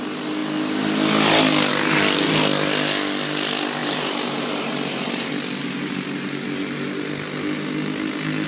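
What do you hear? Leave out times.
Several racing go-karts' small engines running hard around the track in a steady buzz.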